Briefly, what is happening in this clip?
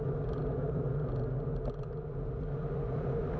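Steady, loud rumble of a bicycle in motion picked up by a camera riding along with it: tyre and ride noise on the microphone.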